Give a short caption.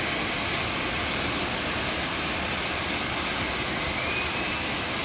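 Fountain fireworks on a tall kambam tower spraying sparks, making a loud, steady hissing rush much like a jet engine, with a few faint short whistles through it.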